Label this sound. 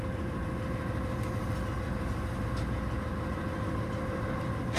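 diesel locomotive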